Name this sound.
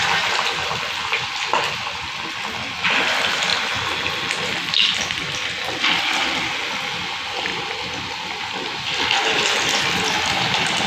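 deep frying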